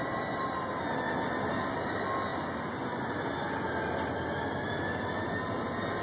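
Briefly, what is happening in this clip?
CSX diesel locomotive and its freight cars rolling slowly over curving track through a grade crossing, with a steady rumble of wheels and engine under thin, wavering squeal from the wheel flanges.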